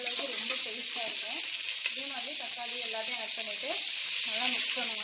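Shallots, tomatoes, green chillies and garlic sizzling in hot oil in an aluminium pot, stirred continuously with a metal slotted spatula that scrapes against the pot.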